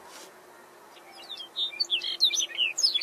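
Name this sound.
songbird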